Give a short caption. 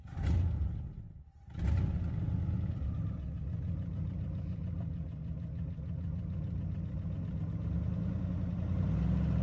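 Old Ford F100 pickup's engine revved in two short bursts.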